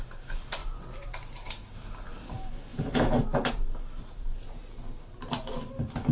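Light clicks and taps of a small wooden block with spring-wing toggle bolts being handled against drywall as the toggles are pushed through their holes, with a cluster of louder knocks about three to three and a half seconds in.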